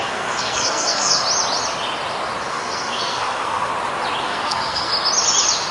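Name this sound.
bird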